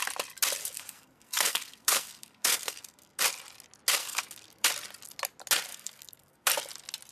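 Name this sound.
hammer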